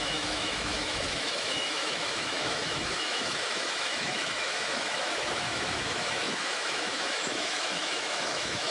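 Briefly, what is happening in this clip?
Four-spindle CNC wood router (STYLECNC S1-IV-2) running, with a spindle cutting into a wooden board: a steady high whine over a steady rush of cutting noise.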